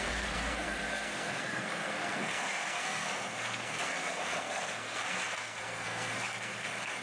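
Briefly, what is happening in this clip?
Bandit wood chipper running loud and steady at working speed while branches are fed in, with scattered crackling as wood passes through.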